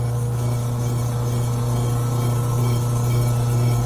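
Steel hair clipper blade ground flat against a spinning 1500-grit diamond sharpening wheel, a steady grinding hiss over the motor's hum. The grinding is hollowing out the middle of the blade's teeth.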